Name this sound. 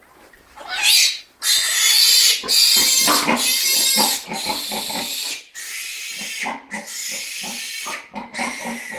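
animal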